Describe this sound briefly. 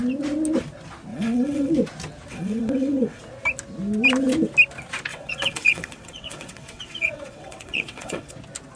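Eight-day-old broiler chicks peeping in short high chirps.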